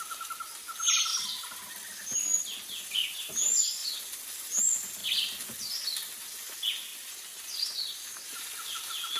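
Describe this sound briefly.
Several forest birds calling and chirping, short high notes over and over.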